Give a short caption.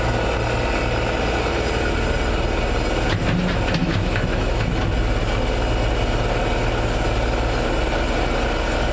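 Heavy diesel construction machinery, such as an excavator, running steadily.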